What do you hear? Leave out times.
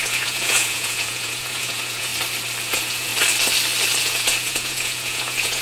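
A steady crackling hiss, like sizzling or record-crackle static, with many small scattered clicks over a faint steady low hum.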